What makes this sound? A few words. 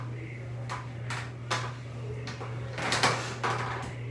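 household objects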